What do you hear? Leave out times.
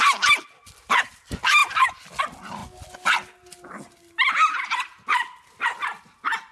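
Dogs barking during rough play: rapid, high-pitched barks in two long runs.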